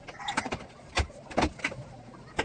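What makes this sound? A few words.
cabinet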